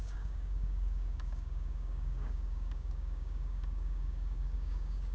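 BMW M3's straight-six engine idling steadily, a low even rumble. A few faint clicks of dashboard buttons being pressed come through over it.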